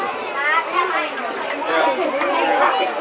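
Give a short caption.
A group of young children and adults chattering at once, many overlapping voices with no single speaker clear.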